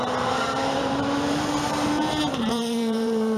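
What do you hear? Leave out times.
Rally cars driven flat out on a gravel special stage, engines revving high and climbing in pitch through each gear, with sharp drops and re-climbs as the drivers lift, brake and shift for corners. Several short passes follow one another.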